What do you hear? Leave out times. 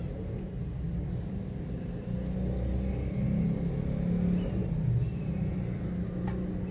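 A kitten mewing faintly a few times.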